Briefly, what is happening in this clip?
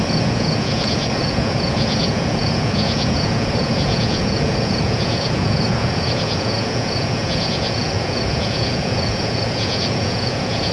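A chorus of night insects chirping in steady, evenly repeating pulses.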